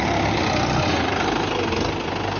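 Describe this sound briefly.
Mahindra 585 XP Plus tractor's four-cylinder diesel engine running under load, pulling a seed drill through wet soil.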